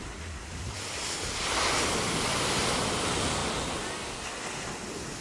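Small sea waves breaking and washing up the sand, one surge swelling about one and a half seconds in and then fading.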